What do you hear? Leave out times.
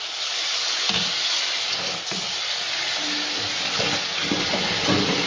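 Tap water running hard into an aluminium pot of steamed glutinous rice while a hand stirs and squeezes the rice: rinsing the slime off the cooked sticky rice. There are a few knocks of metal pots.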